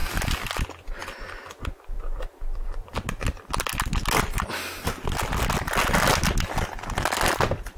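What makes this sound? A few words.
packaging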